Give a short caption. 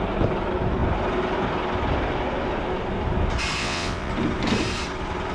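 A heavy truck's diesel engine running steadily.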